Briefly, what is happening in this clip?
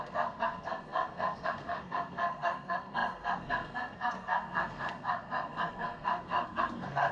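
Model steam locomotive sound.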